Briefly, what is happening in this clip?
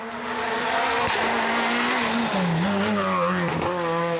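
Renault Clio R3 rally cars' 2.0-litre four-cylinder engines driven hard through a series of stage passes, the revs climbing and dropping again and again with quick gear changes and lifts off the throttle.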